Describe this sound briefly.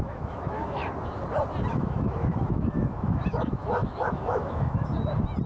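Dogs barking again and again in short sharp barks, over a background of crowd chatter.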